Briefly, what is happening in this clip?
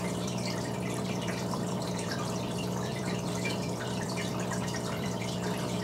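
Aquarium pump humming steadily, with faint dripping and trickling water over it.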